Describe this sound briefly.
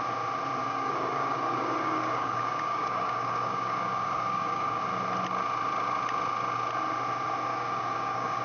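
Benchtop milling machine running steadily, its small end mill cutting a slot for a locating pin in an aluminum bearing block: a constant whine over an even hiss.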